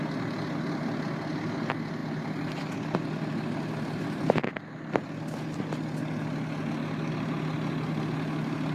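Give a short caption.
Hook-lift roll-off truck's diesel engine running steadily while its hydraulic hook arm works to pull a steel dumpster aboard.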